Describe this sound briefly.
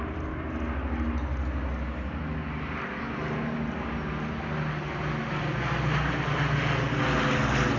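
Avro Lancaster bomber and Hawker Hurricane fighter flying past overhead, their Rolls-Royce Merlin V12 piston engines droning steadily.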